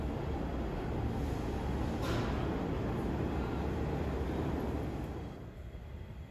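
New York City subway train running on the track at the platform: a loud, steady rumble of wheels on rail, with a sharp click about two seconds in. The noise drops off about five seconds in.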